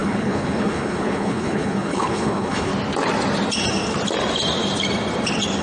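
Tennis ball struck by rackets during a doubles rally on a hard court: four sharp hits about a second apart, starting about one and a half seconds in, with short high shoe squeaks between them. A steady background hum runs under it.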